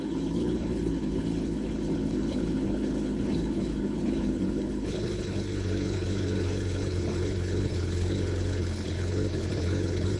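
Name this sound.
jet boat engine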